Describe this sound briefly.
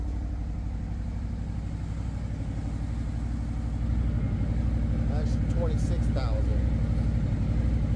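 Harley-Davidson Road Glide's Milwaukee-Eight V-twin being started for the first time after its fuel filter was replaced.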